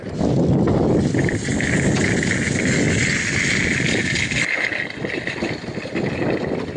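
Rattling and clattering of children's novelty bicycles rolling over a paved course, loudest about a second in and again near the end.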